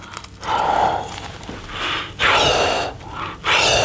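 Three breathy blows of a man's breath into a thin gelatin bubble held to his mouth, puffing it out. The gelatin shell is too floppy to hold its shape on its own.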